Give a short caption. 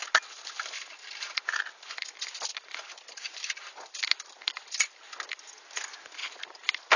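Chopsticks and a fork clicking and tapping against a ceramic plate and a wooden bento box as food is picked up and set in place: scattered small clicks, with a few sharper ones.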